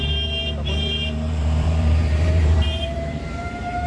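Road traffic with a vehicle engine running low and close, and a car horn tooting three short high-pitched blasts: twice in the first second and once about three seconds in.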